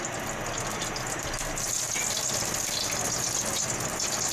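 Green cardamom pods sizzling and crackling in hot ghee in a steel pot.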